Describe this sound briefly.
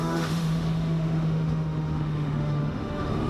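Turbocharged Mazda Miata four-cylinder engine under full throttle, heard from inside the cabin, pulling through the rev range in several turbo spool (lag) tests. The engine note climbs steadily through each pull, with a few abrupt changes where the pulls break off.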